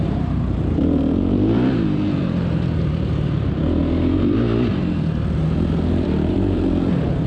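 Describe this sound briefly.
Motocross bike engine revving up and down over and over.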